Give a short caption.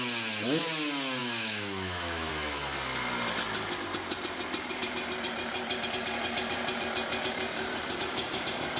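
Two-stroke dirt bike engine revved in a long series of quick throttle blips.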